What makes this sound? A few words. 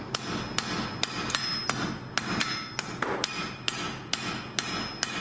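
hammer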